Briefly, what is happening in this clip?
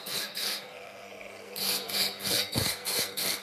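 Electric motor-driven grinding wheel sharpening a band saw blade tooth by tooth.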